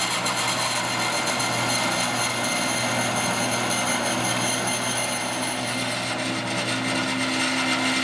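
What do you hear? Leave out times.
Bandsaw running with its blade cutting through thin aluminum sheet: a steady machine whine with the noise of the cut over it.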